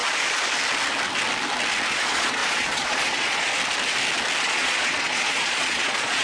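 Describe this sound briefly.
Steady hiss of tyres and passing traffic on a wet road, heard from a camera on a moving bicycle in the rain.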